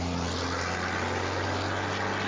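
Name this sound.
truck engine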